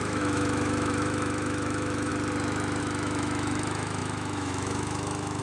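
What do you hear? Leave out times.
A new gas push mower's small engine running steadily at one even speed, just after its first-ever start.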